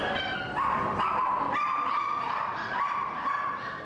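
A poodle whining and yipping: a run of high, drawn-out cries, several in a row, each held for up to about a second.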